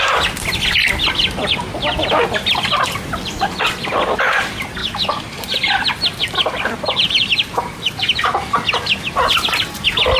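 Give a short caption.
Chickens clucking as they feed.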